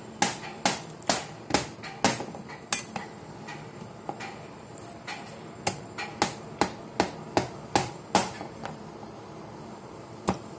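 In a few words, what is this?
knocking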